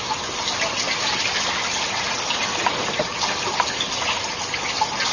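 Water rushing and splashing steadily in a spirulina culture pond, with small splashes scattered through it and a steady high hiss above.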